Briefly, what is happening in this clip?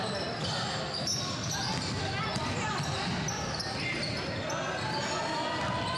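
Basketballs bouncing on a wooden gym floor amid the overlapping voices of many players, echoing in a large sports hall.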